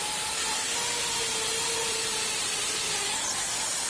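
Electric drill with a concrete bit boring a hole into a wall: a loud, steady grinding with the motor's whine running under it.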